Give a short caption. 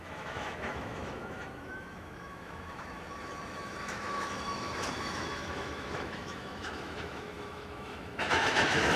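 Airport ground-service vehicle passing close by, its engine running with rattling and clatter, over a steady high whine from aircraft on the apron.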